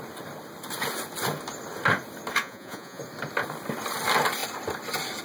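A small plastic waste bin being pulled over: crumpled paper and tissue rustling and the bin and a plastic bottle inside knocking in a series of irregular clicks, the sharpest about two seconds in.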